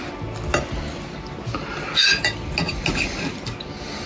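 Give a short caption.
Cutlery clinking on a plate.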